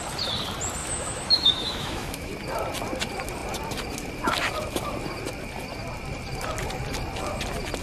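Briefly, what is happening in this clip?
Background ambience from a film soundtrack. It opens as a quiet outdoor hush with a few short bird chirps.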